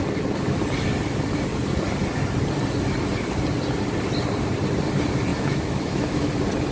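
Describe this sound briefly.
Steady low rumble of outdoor background noise while walking, with a few faint brief higher sounds on top.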